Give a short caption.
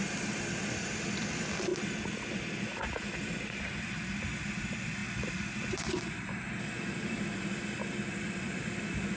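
Pulse MIG welding on stainless steel: a steady buzzing hiss from the arc.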